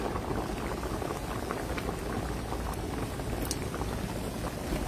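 Large pot of chicken soup at a rolling boil with its lid off, bubbling steadily.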